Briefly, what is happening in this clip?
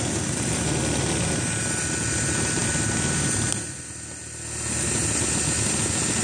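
Bodine 1/12 hp electric motor running on a variable-speed DC motor controller, with a steady hum.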